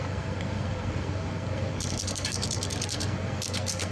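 Buttons of a Puffer Crash fidget clicker being pressed in quick succession: two rapid runs of light, crisp clicks, about eight a second, starting about two seconds in and again near the end.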